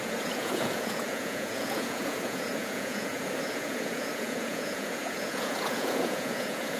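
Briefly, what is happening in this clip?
Shallow river flowing over rocks: a steady rush of running water.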